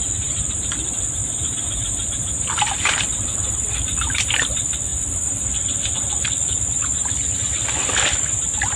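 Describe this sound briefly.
Steady high-pitched insect chorus.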